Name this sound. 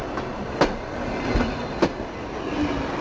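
steam train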